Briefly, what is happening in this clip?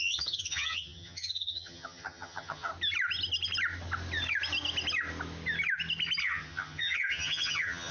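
Caged male white-rumped shama (murai batu Borneo) singing non-stop in breeding condition: fast, varied whistled and chirped phrases with sharp clicks mixed in.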